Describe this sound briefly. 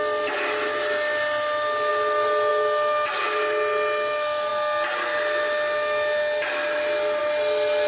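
CNC router spindle cutting a door panel into a wooden board: a steady high whine made of several held tones, which come and go as the cut changes.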